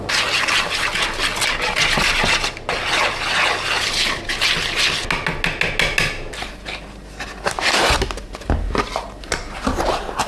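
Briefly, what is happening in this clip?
Food-prep handling sounds on a wooden chopping board and in a mixing bowl.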